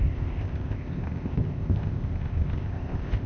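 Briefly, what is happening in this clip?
Steady low hum of a fishing boat's engine, with wind buffeting the microphone and sea water washing.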